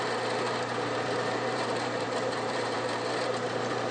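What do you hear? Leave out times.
Bridgeport milling machine spindle running steadily while a center drill is fed into a steel disc, spotting a hole.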